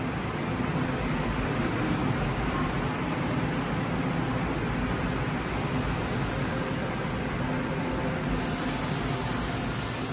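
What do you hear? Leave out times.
Seoul Line 4 subway train running past the platform behind the screen doors: steady running noise of wheels on rail with a low hum.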